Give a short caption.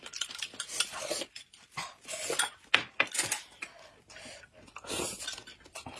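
Spoons clinking and scraping irregularly against glass cups and dishes, with sipping and chewing as two people eat a thin corn soup and flatbread sandwiches.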